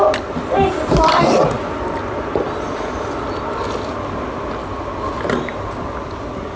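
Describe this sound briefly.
A few murmured words.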